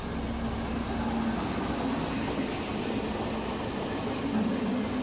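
SNCF BB 69400-class diesel locomotives and a control coach passing close by: rolling noise of the wheels on the rails over a steady diesel engine drone.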